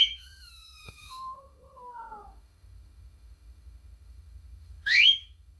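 Cockatiel giving two loud contact calls that sweep up in pitch, one at the start and one about five seconds later. In between come softer whistled notes sliding down in pitch.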